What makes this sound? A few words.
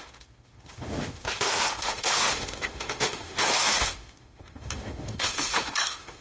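breaking glass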